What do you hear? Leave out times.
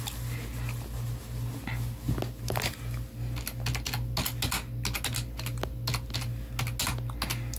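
Computer keyboard typing: irregular clicking keystrokes, with a brief rustling scratch early on and a steady low hum underneath.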